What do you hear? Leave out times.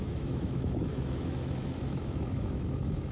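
Airboat's engine and large caged air propeller running steadily as the boat passes at speed, a loud even drone.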